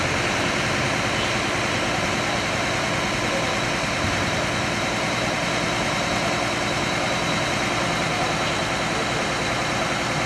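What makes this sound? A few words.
truck engine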